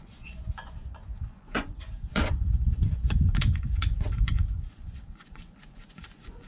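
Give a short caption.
Light metallic clicks and taps as the SMG gearbox pump strainer, fitted with a new aluminium crush washer, is threaded back into the gearbox casing by hand.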